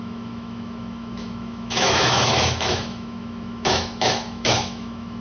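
Packing tape being pulled off its roll across a cardboard box: one long rip about one and a half seconds in, then three short rips in quick succession about two seconds later.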